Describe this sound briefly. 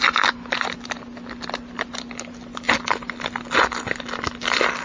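Plastic wrapper of a Donruss baseball card pack crinkling and tearing as it is ripped open by hand: a run of small crackles.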